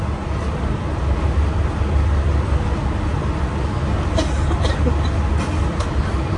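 Steady low rumble of shop background noise, with a few light clicks and taps between about four and six seconds in as a plastic water bottle is handled.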